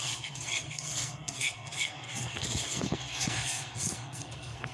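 Powdered sugar being tipped and scraped out of a plastic bowl into a steel mixing bowl: soft rasping and rubbing with scattered light taps and a few soft knocks, over a faint steady hum.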